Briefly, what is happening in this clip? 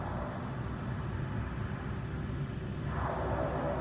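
Twin Otter turboprop plane taxiing on the runway, its engines giving a steady low rumble.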